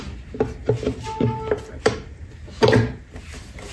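The clutch cover of a 2005 Yamaha R1 engine being handled and set back against the crankcase, giving about five light knocks and clicks, the loudest about three seconds in.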